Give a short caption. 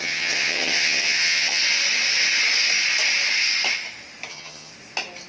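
Irregular metal clinks and taps of tools on a three-jaw bearing puller as it is tightened to draw a worn, noisy bearing off an alternator shaft.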